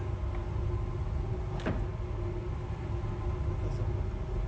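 A steady low mechanical drone with a constant hum runs throughout. A single sharp click or clink comes about two seconds in.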